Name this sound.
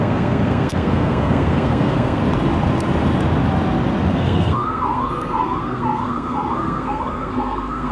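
siren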